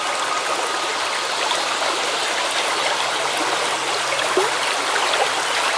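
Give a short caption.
Small stream running steadily, a soft even rush of water.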